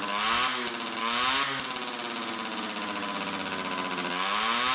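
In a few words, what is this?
rotary engine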